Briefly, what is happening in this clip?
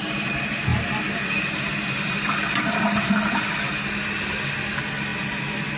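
Fill valve refilling a 1995 Mansfield Alto toilet tank after a flush, with the lid off.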